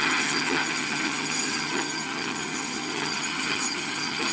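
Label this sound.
tractor and baler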